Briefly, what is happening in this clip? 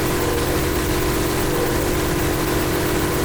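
Steady mechanical hum with several steady tones, unchanging throughout.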